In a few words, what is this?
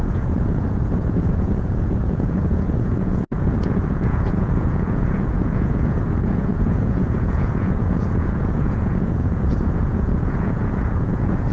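background noise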